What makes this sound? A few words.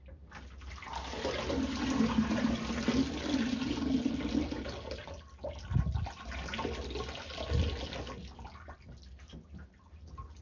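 wrung water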